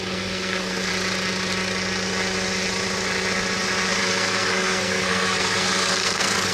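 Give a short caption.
Radio-controlled crop-spraying helicopter's engine and rotor running with a steady drone.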